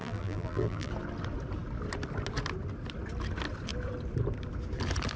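Plastic bait bag crinkling and crackling as it is handled, with scattered sharp crackles that grow busier near the end, over a steady low rumble of wind and water.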